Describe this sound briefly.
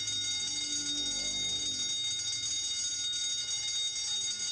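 Fire alarm bell ringing continuously at a steady level.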